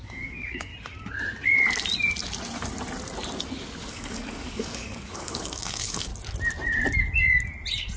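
Small garden birds chirping and singing in short high phrases, near the start and again near the end, over a rushing hiss that swells about two seconds in and is the loudest sound for several seconds.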